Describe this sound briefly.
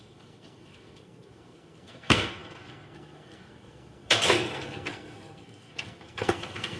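A heavy lidded pot knocking and clattering as it is lifted off the stovetop and set onto a metal oven rack.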